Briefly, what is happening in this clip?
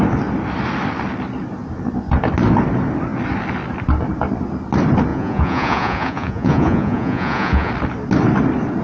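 Aerial fireworks display.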